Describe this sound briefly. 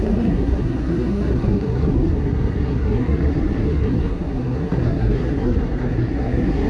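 Go-kart engine running hard from on board, its pitch repeatedly rising under acceleration and falling as the throttle is lifted for corners, over a constant rumble and rattle of the chassis.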